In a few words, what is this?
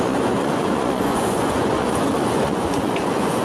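noise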